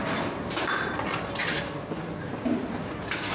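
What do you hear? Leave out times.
Steel bricklaying trowel scraping and tapping mortar onto bricks, a busy run of sharp scrapes and clicks.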